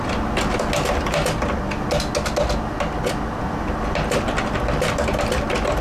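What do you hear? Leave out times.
Typing on a computer keyboard: irregular runs of quick key clicks.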